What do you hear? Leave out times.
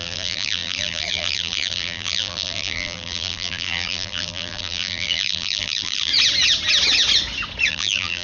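A flock of rose-ringed (Indian ringneck) parakeets squawking: rapid runs of shrill, repeated calls that come in loud spells several times, with quieter chatter in between.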